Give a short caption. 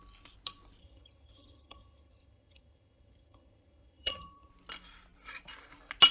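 Ceramic tableware clinking as a wooden spoon, a ceramic bowl and a ceramic plate are handled on a table: a few scattered clinks with a short ring.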